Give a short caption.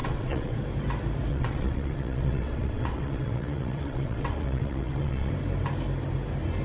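Kitchen handling sounds: a knife slicing ginger on a plastic cutting board and light clinks against a ceramic plate as ginger slices are tucked into a whole fish.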